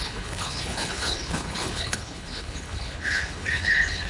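A crow cawing twice near the end, over a low steady rumble, with a single sharp click about two seconds in.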